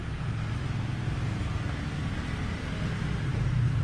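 Motorbike engines running in street traffic, a steady low rumble that swells slightly near the end.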